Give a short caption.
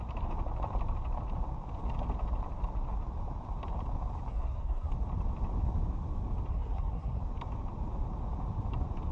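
A cart rolling along a gravel and dirt lane: a steady low rumble from the wheels on the rough surface, with scattered knocks and rattles from the cart.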